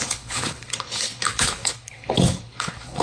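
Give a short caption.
Sealed plastic bag of steel punches being handled and picked at with a serrated knife: crinkling plastic and the small clicks of the punches knocking together.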